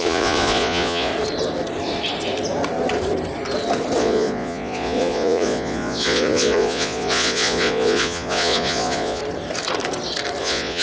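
Domestic pigeons cooing softly, a low coo every second or so, with scattered sharp clicks of beaks pecking grain pellets in a plastic bowl.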